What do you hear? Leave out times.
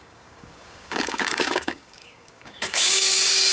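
DeWalt cordless drill spinning a drill-brush scrubber against a wet plastic tabletop: a steady motor whine with bristles scrubbing.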